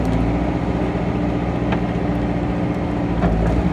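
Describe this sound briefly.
Backhoe's diesel engine running steadily as its bucket digs into a beaver lodge, with a few sharp cracks and knocks of the bucket breaking into the packed sticks and mud.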